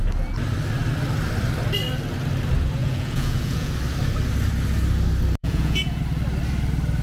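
Street traffic with the steady low hum of motor vehicle engines, breaking off for an instant about two-thirds of the way through.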